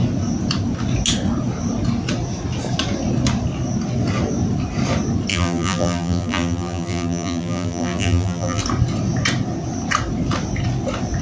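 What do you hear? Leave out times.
A person eating rice and dal by hand: quiet chewing and mouth sounds, with scattered small sharp clicks as the fingers mix food on a steel plate.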